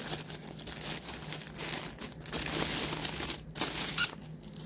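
Thin plastic bag rustling and crinkling in irregular handfuls as a handheld thermal camera is pulled out of it. The crinkling dies away near the end.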